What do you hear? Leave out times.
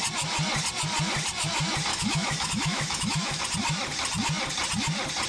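Land Rover 200Tdi four-cylinder diesel cranking on its starter motor with no exhaust fitted, turning over in an even rhythm of compression strokes without catching.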